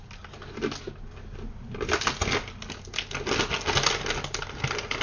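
Snack packaging crinkling and potato chips crunching as they are eaten, a dense crackle from about two seconds in.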